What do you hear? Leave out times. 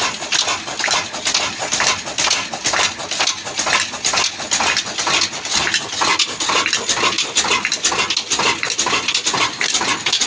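A large 26 hp stationary single-cylinder diesel engine with twin flywheels running steadily at speed.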